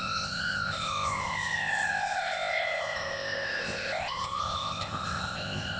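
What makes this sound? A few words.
siren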